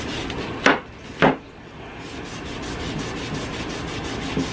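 Cloth rag rubbed in quick back-and-forth strokes along a freshly painted wooden frame, wiping back the paint. Two sharp knocks about a second in are the loudest sounds, followed by a short pause before the rubbing resumes.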